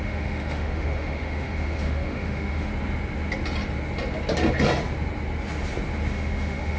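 Steady background hum with a faint high whine. About four and a half seconds in comes a brief clatter and rustle of rubber-gloved hands going into boiled glass noodles in a stainless steel mixing bowl.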